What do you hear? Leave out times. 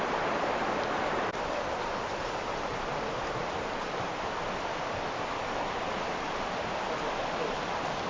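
Steady rushing of a rocky mountain creek, water flowing and splashing over stones in an even hiss.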